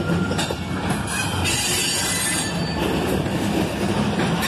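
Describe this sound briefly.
Ballast hopper cars of a freight train rolling past at slow speed, a steady rumble of wheels on rail.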